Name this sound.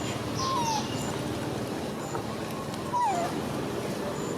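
monkey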